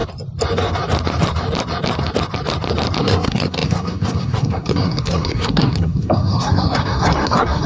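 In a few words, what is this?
sandpaper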